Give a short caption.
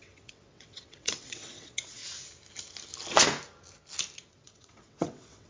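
Heavy-duty scissors cutting through a vinyl peel-and-stick floor tile in separate irregular snips, with the tile handled between cuts.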